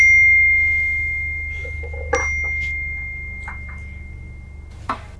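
A clear, high bell-like tone is struck about a third of half a second in and again about two seconds later. Each time it rings on as one pure note that fades slowly. A few short clinks follow near the end.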